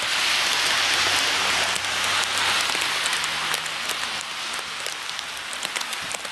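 Heavy rain falling on a flooded street: a dense steady hiss with many sharp drop hits close by, easing somewhat in the second half.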